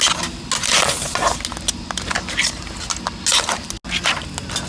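Crab pieces being mixed with a wet ground tomato, onion and ginger paste in an aluminium kadai: irregular sharp clicks and scrapes of shell, and later a metal spatula, against the pan.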